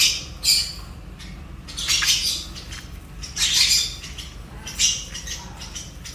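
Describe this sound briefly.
Lovebird chicks calling: short, harsh, raspy squawks repeated in clusters with brief pauses between them.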